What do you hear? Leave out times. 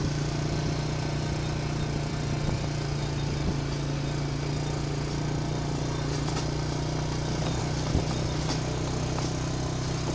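ATV engine running at a steady pitch while riding along a dirt trail, with occasional short knocks and rattles.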